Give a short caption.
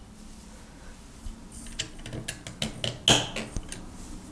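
Scattered light clicks and taps of 3D-printed plastic parts being handled while a screw is turned with a long hex key.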